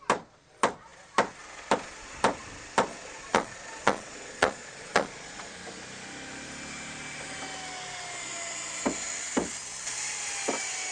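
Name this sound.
hammer and drill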